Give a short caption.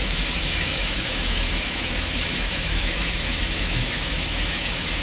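Seasoned chicken pieces sizzling steadily in hot oil in an aluminium Dutch pot as they brown for brown stew chicken.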